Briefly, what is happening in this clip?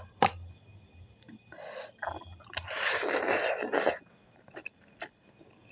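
Close-up eating sounds: chewing ramen noodles and pork, with many small wet clicks.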